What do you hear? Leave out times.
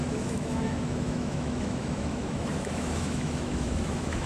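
Indoor swimming-pool ambience: a steady wash of water lapping and sloshing at the pool edge, with a low steady hum and faint distant voices.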